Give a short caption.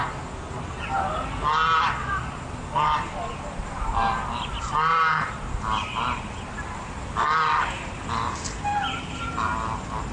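Poultry calling.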